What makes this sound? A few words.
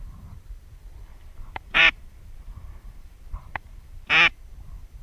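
duck call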